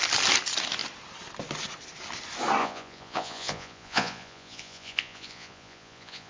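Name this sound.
plastic bag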